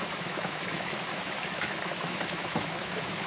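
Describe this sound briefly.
Small waterfall and stream running steadily.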